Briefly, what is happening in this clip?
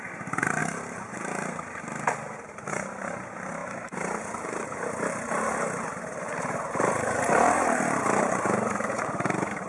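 Classic trials motorcycle engines running and being blipped as riders climb rocky sections, in uneven bursts of throttle rather than a steady run.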